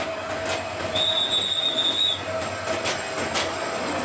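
Bangladesh Railway passenger train of white Chinese-built coaches rolling slowly past. Its wheels click over the rail joints under a steady whine, and a high squeal is heard for just over a second, starting about a second in.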